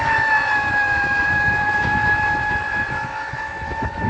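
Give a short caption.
Homemade electric tiller running: its 60 V 1.5 kW BLDC motor and 15:1 reduction gearbox give a steady high whine that wavers slightly in pitch.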